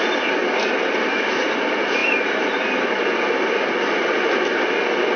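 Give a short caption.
Steady running noise inside a moving bus, with faint rattles and small squeaks from the door and interior fittings.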